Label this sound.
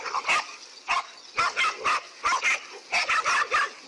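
dog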